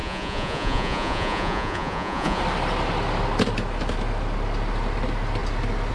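Peterbilt 337 tow truck's diesel engine idling; its low hum grows heavier about two and a half seconds in as the cab is entered, with a sharp click about three and a half seconds in.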